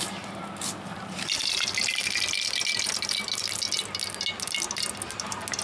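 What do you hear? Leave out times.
Hot oil frying in a kadai.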